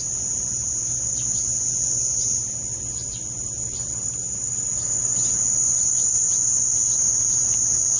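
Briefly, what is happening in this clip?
Loud, unbroken high-pitched shrilling of cicadas in summer trees, with the pitch shifting slightly a few times.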